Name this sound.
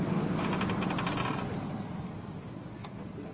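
motorcycle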